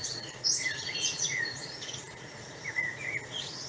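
Several birds chirping, with short overlapping calls and quick rising and falling whistles over a steady background hiss.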